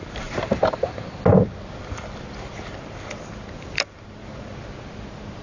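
Handling of a baitcasting rod and reel in an aluminium boat: a quick run of light knocks and rattles, a louder thump about a second in, and one sharp click about three and a half seconds in.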